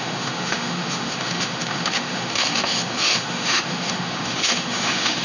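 Newspaper and dry hay crinkling in a few short, scratchy bursts as a tortoise hatchling crawls across the paper, the loudest near the end.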